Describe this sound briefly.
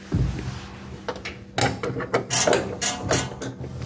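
Irregular clicks and knocks of parts and panels being handled on a Bosch front-load washing machine.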